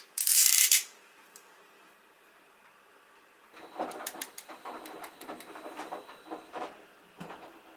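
A short loud hiss about half a second in, then a makeup brush working an eyeshadow palette: a run of small clicks and scratchy rubs, with a soft thump near the end.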